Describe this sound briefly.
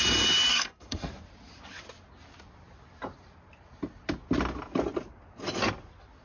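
Ryobi cordless drill spinning a 10 mm socket to back a bolt out of the rear storage tub.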